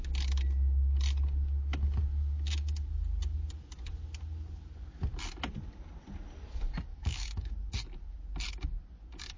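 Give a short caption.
Scattered sharp clicks and small metallic rattles from small parts and a hand tool being handled at a car's steering wheel.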